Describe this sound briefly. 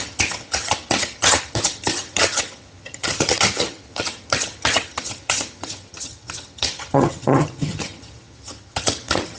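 A tarot deck shuffled by hand: several runs of rapid flicking and slapping of cards, with short pauses between them.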